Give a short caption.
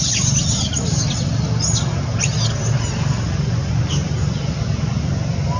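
Outdoor ambience: a steady low rumble under a thin, steady high-pitched whine.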